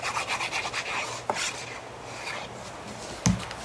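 Fine tip of a liquid glue bottle scrubbed quickly back and forth over the back of a small piece of card stock, a faint, fast scratching that stops about one and a half seconds in. A soft knock follows near the end.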